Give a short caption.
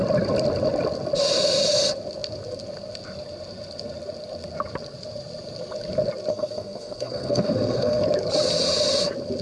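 Scuba diver breathing through a regulator underwater.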